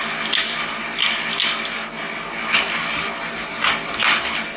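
A few faint, sharp clicks, about six spread unevenly, of a small screwdriver turning and seating a screw in the base of a toy model car.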